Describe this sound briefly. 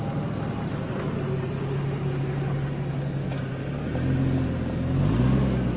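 Jeep Grand Cherokee's engine working under load as it climbs a steep sandy slope off-road.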